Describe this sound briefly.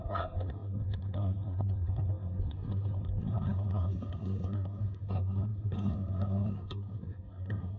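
Wind rushing over an action camera's microphone and a bicycle rolling fast down a dirt track, with scattered clicks and rattles from the bike over bumps.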